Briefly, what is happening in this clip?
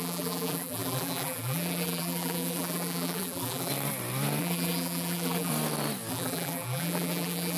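Backpack brush cutter engine running at high revs while it cuts tall grass.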